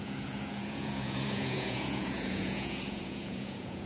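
A vehicle driving on a wet road: a steady engine drone with a constant low tone under the hiss of tyres on the wet surface. It grows slightly louder in the middle.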